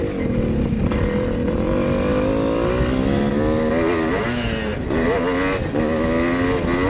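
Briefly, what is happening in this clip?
Yamaha YZ465 two-stroke single-cylinder motocross engine under hard racing throttle, its pitch climbing and dropping over and over as the rider works the throttle and gears.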